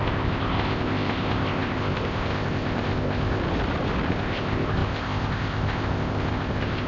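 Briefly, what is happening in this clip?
Kawasaki Z250 motorcycle at highway speed: heavy wind rush on the microphone over the engine's steady note, which drops slightly in pitch as the bike slows.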